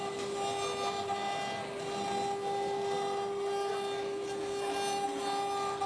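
Multi-head CNC woodworking router running its spindles, giving a loud, steady whine over a rough mechanical noise.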